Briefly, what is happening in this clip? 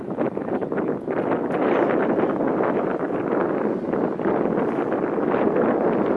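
Wind buffeting the camera microphone.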